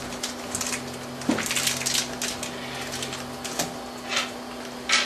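Several people typing on MacBook laptop keyboards: light, irregular key clicks with a few louder taps, over a steady low hum.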